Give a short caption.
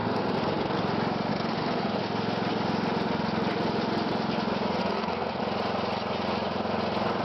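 Riding lawn mower's 12.5 hp Briggs & Stratton single-cylinder engine running steadily and loudly while the mower is driven along.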